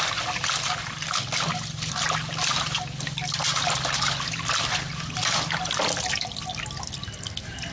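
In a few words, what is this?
water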